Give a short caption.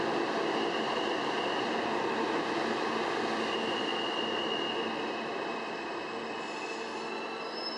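An R160A-2 subway train pulls into an underground station and slows along the platform with a loud rumble and clatter.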